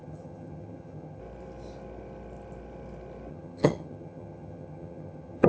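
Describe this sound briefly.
A glass jar of guacamole salsa being handled, shaken and poured over a plate of nachos. There are several sharp knocks.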